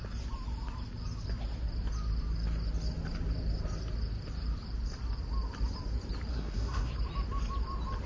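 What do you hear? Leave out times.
Outdoor insect chorus: a steady high-pitched drone of crickets or cicadas over a low steady rumble.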